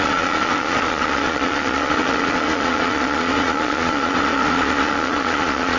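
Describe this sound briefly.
Vespa PX 150's single-cylinder two-stroke engine running under way at steady revs, over an even rush of wind and road noise.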